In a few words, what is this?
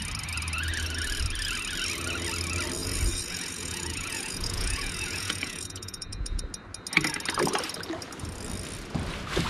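fishing reel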